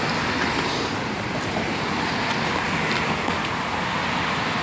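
Steady outdoor background noise of distant road traffic, with a single sharp click about three and a half seconds in.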